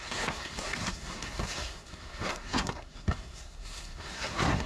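Irregular knocks, scrapes and rustling as things are handled and put away by hand.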